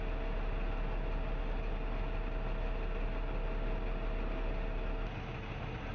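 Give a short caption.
Fuel truck's engine and fuel pump running steadily at low speed during refuelling, a constant hum that gets louder.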